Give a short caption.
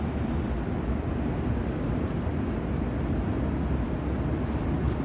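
Steady low rumbling background noise.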